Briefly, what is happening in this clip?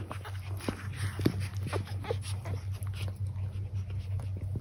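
Newborn puppies nursing at their mother.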